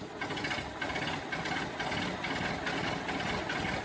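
Tractor engine running steadily, with a regular knock of about three beats a second.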